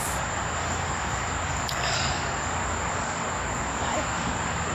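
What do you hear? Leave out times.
Steady high-pitched chirring of crickets and other insects.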